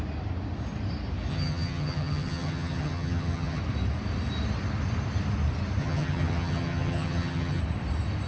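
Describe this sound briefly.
Freight train cars rolling past.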